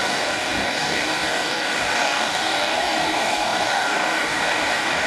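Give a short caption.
Flow bench running, its vacuum motors pulling a steady rush of air through a 7.3 IDI diesel cylinder head's intake port.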